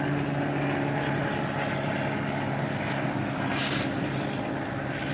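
Steady low hum and hiss from an old reel-to-reel style recording during a pause in the talk, with a short brighter hiss about three and a half seconds in.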